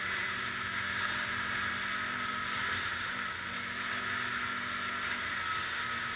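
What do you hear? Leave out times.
Ski-Doo snowmobile's two-stroke 800R engine running at a steady cruising speed.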